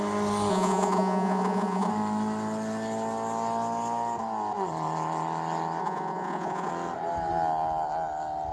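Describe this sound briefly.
Rally cars at full throttle on a tarmac special stage.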